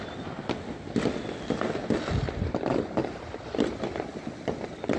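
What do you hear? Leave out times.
Fireworks going off in many places at once: a dense, irregular run of bangs and pops, some louder than others, with no pause.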